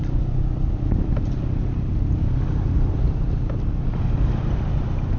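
Steady low rumble from a small boat on open water, with a few light knocks, the clearest about a second in.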